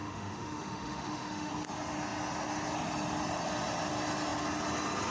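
ČD class 163 electric locomotive hauling a passenger train along the platform: a steady humming tone over wheel and rail noise, growing louder as it approaches, with a single click about one and a half seconds in.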